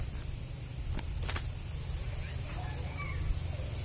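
Handling sounds of a fish being worked free of a cast net by hand: a few sharp crackling clicks, the loudest a short cluster about one and a half seconds in, over a low steady rumble.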